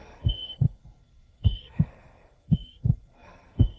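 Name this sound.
heart monitor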